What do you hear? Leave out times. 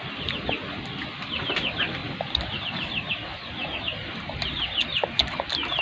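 Birds chirping in quick runs of three to five short, high, falling notes, repeated throughout, with a few faint clicks.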